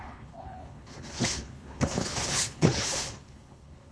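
Handling noise: rustling with two sharp knocks, about two and three seconds in.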